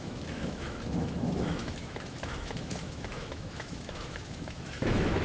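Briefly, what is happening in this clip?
Heavy rain falling steadily.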